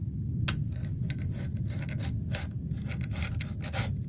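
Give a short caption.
Packing tape on a wooden box being scraped and cut open by hand with a blade.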